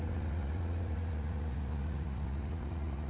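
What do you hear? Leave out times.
Caterpillar 216 skid steer's diesel engine running steadily close by.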